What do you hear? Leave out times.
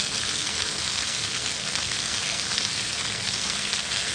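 Steady hiss of splashing water from fountain jets.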